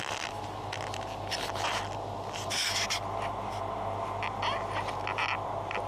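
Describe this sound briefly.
Grocery-store background: a steady low electrical hum with irregular short rustles, clicks and knocks from handling and movement in the aisle.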